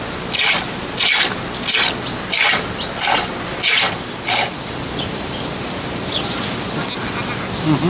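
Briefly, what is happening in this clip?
Goat being milked by hand.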